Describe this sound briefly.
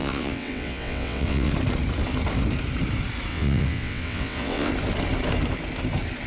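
Mountain bike ridden along a dirt trail: steady tyre and trail noise with irregular low jolts and rattles as the bike goes over rough ground, and a faint steady hum underneath.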